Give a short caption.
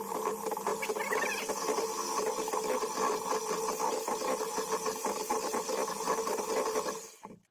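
Electric hand mixer running steadily at one speed, its twin whisk beaters churning flour into thin pancake batter in a stainless steel bowl.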